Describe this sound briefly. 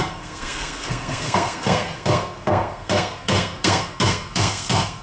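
Hammer nailing into wood.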